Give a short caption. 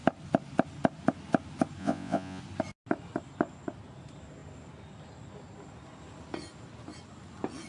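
Cleaver chopping garlic on a round wooden chopping board: a few single knocks.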